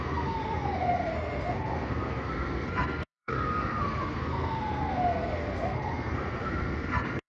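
A siren wailing over a steady rushing background noise. Its pitch falls slowly for about two seconds, then sweeps quickly back up, a cycle that repeats about every four seconds. The sound cuts out briefly twice.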